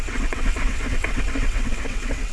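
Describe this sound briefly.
Low rumbling wind buffeting a camera microphone.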